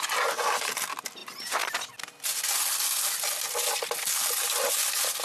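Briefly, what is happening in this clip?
Cardboard box and plastic packing of an inkjet printer being handled and pulled apart: irregular rustling, scraping and knocking, with a few short squeaks.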